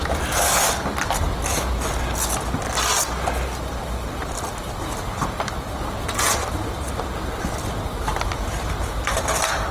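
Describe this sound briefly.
Wind rumbling on the microphone, with a handful of sharp, scattered cracks of airsoft guns firing during the game.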